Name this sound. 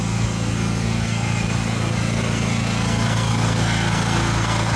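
pressure washer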